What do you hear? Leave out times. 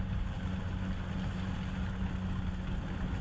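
Kubota DC108X rice combine harvester running, a steady diesel engine drone under the noise of its working machinery.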